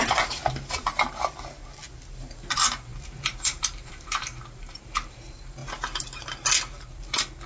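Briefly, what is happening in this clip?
Small clicks, taps and scrapes of hands and a screwdriver working a plastic light-switch plate, its wires and its back box as the switch is fitted.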